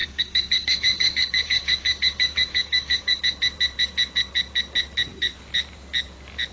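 A bird calling: a long run of short, clear notes all on one pitch, about five or six a second, building quickly at the start, then slowing and petering out with a few spaced notes near the end.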